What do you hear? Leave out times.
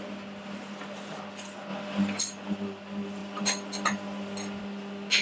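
A paper towel rustling and a ceramic plate clinking lightly on a countertop as the plate is wiped, heard as a handful of short, separate scrapes and clinks.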